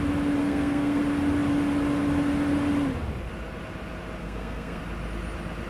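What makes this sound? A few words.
excavator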